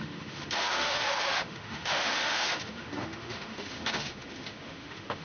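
A rigid foam roof panel sliding and scraping across the tops of the trailer's foam walls in two pushes, each less than a second long, followed by a few light knocks.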